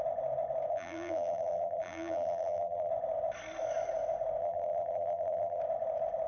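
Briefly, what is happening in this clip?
Electric motors of a Huina RC excavator whining steadily as the boom and bucket move. The whine stops briefly a few times.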